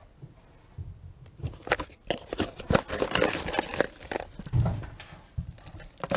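A hand rummaging in a cardboard box of hex-head roofing screws, the screws clinking and the cardboard rustling in a run of scattered clicks, densest in the middle. A few dull knocks follow near the end.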